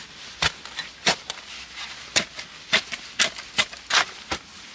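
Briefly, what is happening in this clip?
Short-handled steel spade digging into earth: a run of sharp, irregular strikes of the blade.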